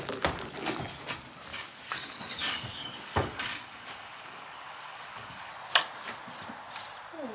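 A horse's hooves knocking on a horse lorry's ramp and floor as she walks aboard, then a few single knocks and shuffles as she shifts her feet in the straw-bedded stall.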